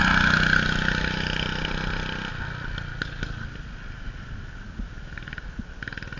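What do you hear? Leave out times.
Go-kart's 6.5 hp Honda single-cylinder four-stroke engine, fitted with a racing exhaust, running steadily on the road.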